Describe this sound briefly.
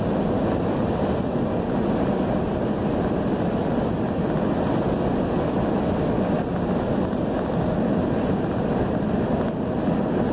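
Steady road, engine and wind noise from inside a car cruising at highway speed.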